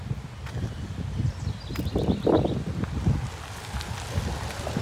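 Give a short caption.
Wind blowing through trees and rustling leaves.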